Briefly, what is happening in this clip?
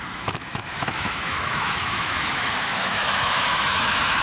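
Cars passing on a wet road, their tyre hiss swelling and fading.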